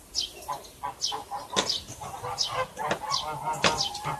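Farmyard poultry calling: low honking calls under a run of short, high, falling chirps, about two a second.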